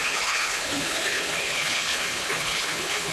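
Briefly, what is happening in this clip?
A drill with a rotary sanding disc sanding a wooden vessel as it spins on the lathe: a steady hiss of abrasive on wood over a wavering motor whine.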